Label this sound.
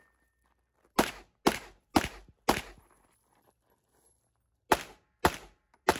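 handgun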